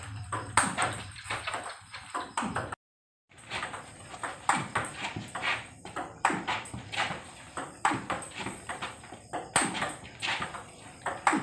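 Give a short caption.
Rapid, continuous clicking of celluloid-type table tennis balls in multiball practice.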